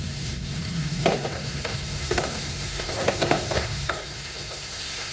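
Beef strips stir-frying in hot oil in a nonstick frying pan: a steady sizzle, with a wooden spoon knocking and scraping against the pan every second or so.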